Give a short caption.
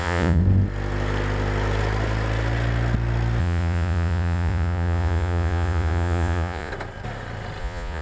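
Willys flat-fender jeep engine running at low speed over rough ground, its pitch stepping up and down several times with the throttle, with sharp knocks and rattles as the jeep jolts.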